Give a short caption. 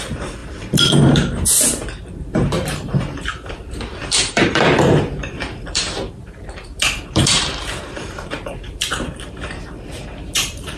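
Close-miked eating sounds: scattered mouth smacks, small clicks and rustles of food and a paper napkin being handled at the table.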